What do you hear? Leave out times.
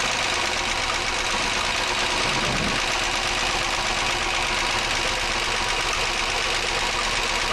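1999 Chevy Malibu's 3100 V6 idling with a rapid, steady ticking internal engine noise. Pulling the spark plug wires one at a time doesn't change the noise, which the owner takes as pointing to the top end rather than rod knock.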